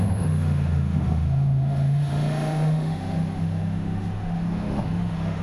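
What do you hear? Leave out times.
Supercar engines running and revving on a street as cars drive past.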